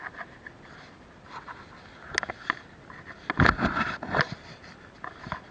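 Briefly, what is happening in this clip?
Handling noise on a chest-mounted camera: scattered light clicks and rubbing.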